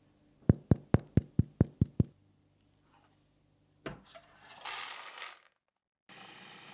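Seven quick, sharp knocks, about five a second, from fingers tapping the crust of a freshly baked sourdough loaf. A thump and a short rustle follow a couple of seconds later.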